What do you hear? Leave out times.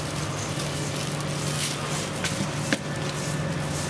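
Dough being slapped and worked by hand in a floured steel bowl and a plastic bag.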